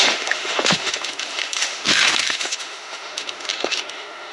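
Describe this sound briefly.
Freshly sawn log rounds knocking together as they are dropped onto a woodpile.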